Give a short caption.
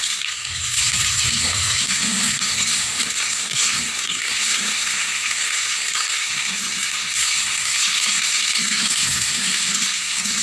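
Avil (poha) vada patties sizzling as they deep-fry in hot coconut oil.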